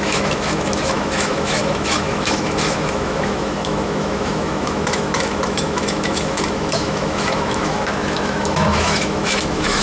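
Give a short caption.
A whisk stirring broth in a cast iron Dutch oven as a flour-and-water slurry is poured in to thicken it: soft liquid swishing with many light ticks of the whisk against the pot, over a steady low hum.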